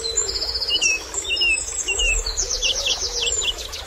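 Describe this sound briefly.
Forest birds calling in two bouts of rapid chirping trills and short down-slurred whistles, over a steady low gurgle of running creek water.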